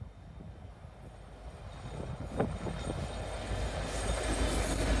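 Freight train pulled by two Canadian National EMD SD75I diesel locomotives approaching and drawing alongside, growing steadily louder. The engines' low rumble builds under rising wheel-on-rail noise, with a single knock about halfway through.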